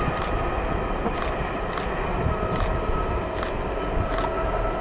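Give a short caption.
Taiwan Railway passenger train crossing a concrete viaduct: a steady rumble and faint whine of wheels on rail.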